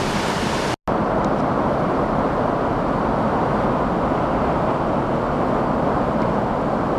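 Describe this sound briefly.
Steady, loud rush of the Merced River's whitewater cascading over granite slabs above Vernal Fall.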